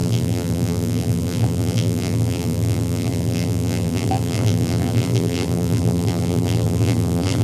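Hand screwdriver turning a screw into a plastic RC crawler chassis: faint, irregular small ticks and clicks, roughly a couple a second, over a steady low hum.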